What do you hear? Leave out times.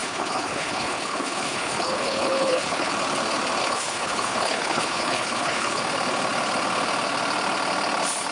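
Diesel engine of a 2004 Freightliner M2-106 single-axle truck running steadily, growing gradually louder.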